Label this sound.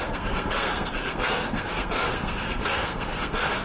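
running footsteps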